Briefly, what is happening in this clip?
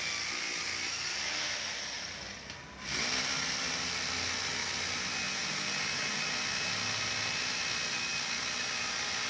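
A 2 kg rotary hammer drilling steadily into concrete paving blocks.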